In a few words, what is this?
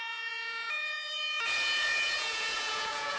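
siren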